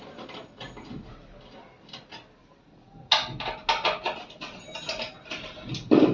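Screwdriver backing screws out of the side of a laminator's metal casing: faint scraping at first, then a busy run of small metallic clicks and scrapes from about three seconds in, with a brief low sound near the end.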